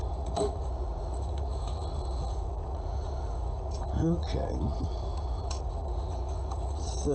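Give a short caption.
Paper-crafting at a table.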